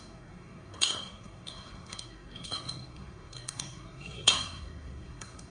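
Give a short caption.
Lego Duplo bricks handled with plastic tongs and clattering into a plastic bowl.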